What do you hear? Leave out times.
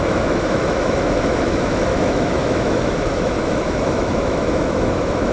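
Quadcopter's motors and propellers running steadily in flight, heard through its onboard camera's microphone as a constant loud rushing drone.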